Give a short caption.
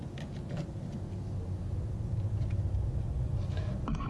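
Light clicks and rubbing of a sanding belt being worked onto the plastic belt arm of a Work Sharp knife sharpener by hand, over a steady low hum.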